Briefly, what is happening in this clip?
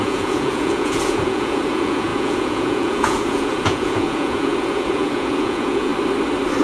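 A steady, loud mechanical drone, like a running fan or motor, with a few faint clicks scattered through it.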